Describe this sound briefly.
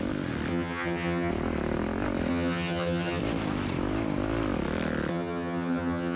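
Motocross bike engines racing around a track, several overlapping, their pitch rising and falling as riders work the throttle.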